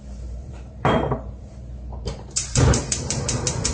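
A single knock about a second in, then a gas stove's igniter clicking rapidly, about six clicks a second, as a burner is lit under a stainless-steel pot.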